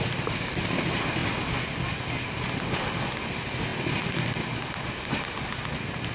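Moving passenger train's running noise heard from beside the coach: a steady rumble of wheels on rail mixed with wind buffeting the microphone, with a few light clicks scattered through it.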